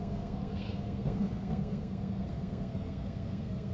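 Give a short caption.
Alstom Movia R151 metro train heard from inside the carriage while running: a steady rumble of wheels on track, with a faint motor whine that slowly falls in pitch.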